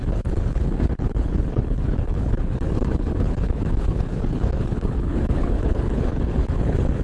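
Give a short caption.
Wind buffeting a microphone on a moving Kawasaki KLR 650, steady and loud, over the motorcycle's single-cylinder engine running at road speed.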